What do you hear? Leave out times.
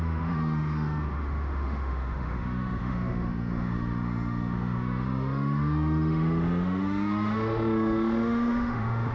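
Motorcycle engine heard from on board, climbing in pitch as it accelerates out of hairpin bends and dropping as it slows for the next, several times over.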